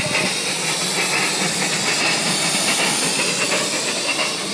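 Miniature live-steam locomotive, a model of the LMS Royal Scot class no. 6100, hissing steadily as steam escapes at its cylinders while it hauls a riding train.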